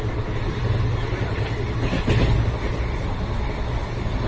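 Passenger train carriage running along the rails, heard through an open window: a steady rumble of wheels on track, with a brief louder clatter a little over two seconds in.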